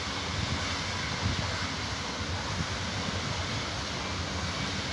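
Deutsche Bahn ICE train running past at speed, a steady rolling noise of wheels on rail, with wind buffeting the microphone.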